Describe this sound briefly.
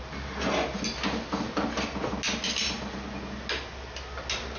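Metal clanks and clicks of locking C-clamps being set down and snapped shut on a homemade sheet-metal bead-forming jig on a steel workbench. They come as scattered knocks.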